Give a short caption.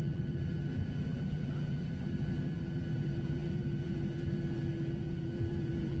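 Passenger jet cabin noise: the engines run at a steady low setting, an even loud rumble with several constant humming tones, while the airliner taxis after landing.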